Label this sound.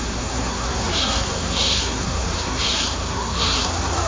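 chirping animal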